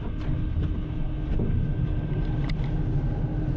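Steady low rumble and hum inside a passenger train at its doorway, with a few short, sharp clicks and knocks.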